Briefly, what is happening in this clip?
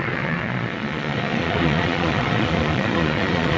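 Large ventilation exhaust blower running: a steady, loud rush of air with a low hum underneath.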